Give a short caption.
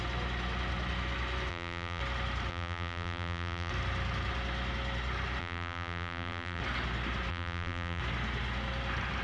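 Diesel engines of an excavator and several idling farm tractors running steadily together.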